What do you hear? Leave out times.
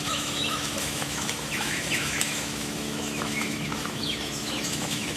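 Herd of wild hogs feeding and rooting through dry leaf litter, with scattered small clicks and crunches, while birds chirp repeatedly in the woods.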